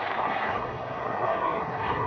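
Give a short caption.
Jet engine noise of an F/A-18 Super Hornet flying overhead.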